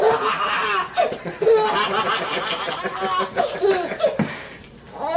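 A baby laughing hard in long fits, with a short break about four and a half seconds in before one more laugh.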